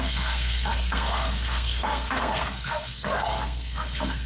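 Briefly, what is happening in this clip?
A black plastic spatula stirring and scraping sour cream through melted butter in a hot frying pan, in quick, irregular strokes, with a light sizzle from the pan.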